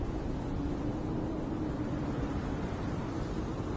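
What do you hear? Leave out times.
Blizzard wind blowing steadily: a dense low rush with a faint low howl that wavers slightly in pitch.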